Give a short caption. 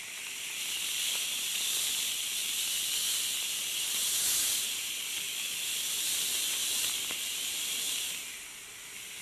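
Small 3D-printed resin-propellant solid rocket motor with a graphite nozzle burning on a thrust stand.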